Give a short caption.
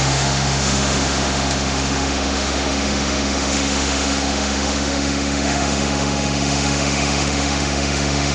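Motorized outrigger boat (bangka) engine running steadily at a constant speed, an even drone.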